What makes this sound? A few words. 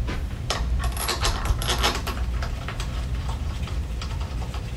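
bolts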